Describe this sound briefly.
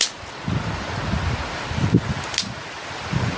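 Small wood fire of dry twigs crackling.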